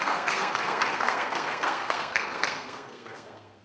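Audience applauding, many hands clapping at once; the applause is loud at first and dies away over the last second or so.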